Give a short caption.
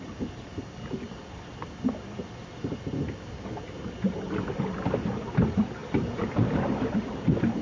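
Plastic paddle boat moving on a pond.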